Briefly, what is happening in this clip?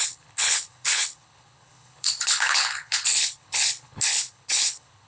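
A small handheld rotary tool whines steadily as it works on a steel lever.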